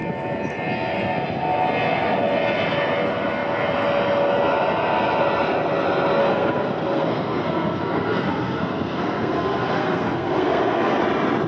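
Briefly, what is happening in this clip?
Twin jet engines of an Air Berlin Boeing 737 at takeoff power during the takeoff roll and lift-off.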